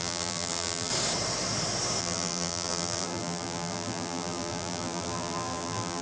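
Airbrush spraying gloss black lacquer, a steady hiss of compressed air. The hiss drops abruptly about a second in and again about halfway through.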